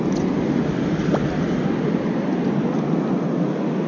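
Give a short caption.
A low, steady rush of flowing river water around a wading angler, even throughout.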